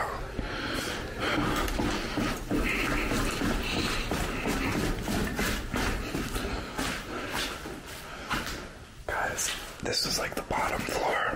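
Low, whispered talk that stays too quiet to make out words, with scattered clicks and scuffs of footsteps on gritty steps and debris.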